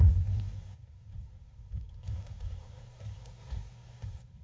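Test probe clips and a resistor being handled and clipped together on the bench: one sharp knock just after the start, then scattered light clicks over a low handling rumble.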